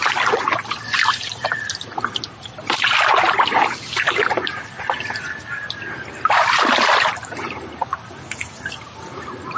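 Shallow canal water sloshing and splashing in short bursts, the main ones about three seconds in and again about seven seconds in, with light knocks between.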